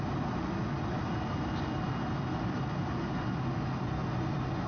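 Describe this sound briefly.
Steady cabin noise of a Boeing 747-400 descending on approach: its General Electric CF6 turbofans and rushing airflow, heard from a window seat beside the wing, with a low hum underneath.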